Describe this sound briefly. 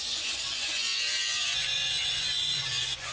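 Corded angle grinder cutting through a metal linear rail: a steady high hiss of the disc grinding metal over the grinder's motor whine.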